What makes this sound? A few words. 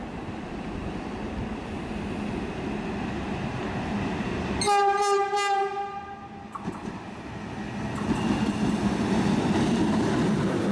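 train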